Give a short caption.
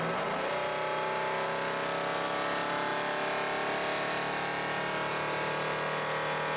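Car engine accelerating.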